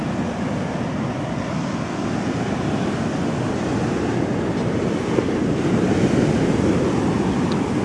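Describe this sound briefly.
Surf breaking on a sandy beach mixed with wind buffeting the microphone: a continuous rush that swells and eases a few times.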